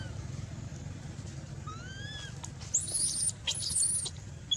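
Baby macaque giving a run of short, very high-pitched squeals from about three seconds in, over a steady low rumble and a few faint rising chirps.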